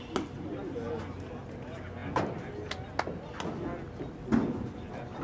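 A baseball pitch arriving at the plate with one sharp pop under half a second in, followed by people's voices calling out and several more short, sharp knocks or claps.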